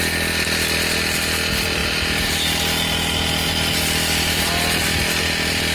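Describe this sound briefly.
Brush cutter engine running steadily at low RPM while its freshly sharpened blade cuts through weeds, with a few brief rough patches as the blade bites into the growth.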